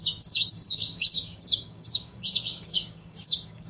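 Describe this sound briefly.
Saffron finch singing: a long, fast, nearly continuous run of high chirping notes.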